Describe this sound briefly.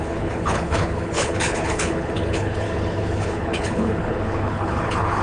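Scania K230UB bus's Scania DC9 nine-litre five-cylinder engine and ZF Ecomat automatic gearbox, heard from inside the passenger saloon.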